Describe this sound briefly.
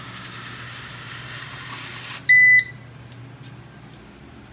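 Coredy R750 robot vacuum running, a steady whir of its suction and brushes over a low hum.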